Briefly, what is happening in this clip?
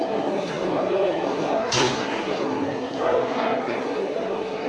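Indistinct voices of people talking in a large echoing room.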